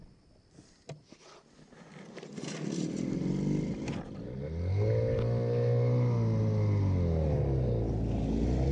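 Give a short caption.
Small outboard motor pushing a johnboat along, its pitch rising and falling several times as the throttle is opened and eased.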